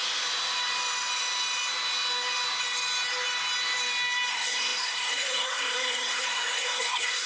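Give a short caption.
Small handheld router with a quarter-round bit running at a steady high whine while rounding over the edges of ripped 2x4 strips, with the hiss of the bit cutting wood.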